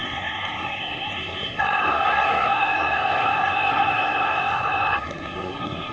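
A vehicle horn sounds one long steady blast of about three seconds, starting about one and a half seconds in and cutting off suddenly, over background street noise.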